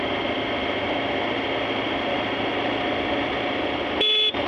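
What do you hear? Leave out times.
Motorcycle engine running steadily while riding at an even speed. Late on, one short, loud beep of the horn.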